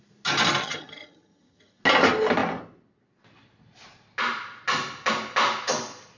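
A metal baking pan scraping and clattering as it is slid out across the oven rack and set down on the stovetop, followed by about six quick scrapes of a knife spreading a topping onto crusty biscuits.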